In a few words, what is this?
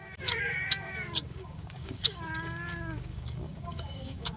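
cat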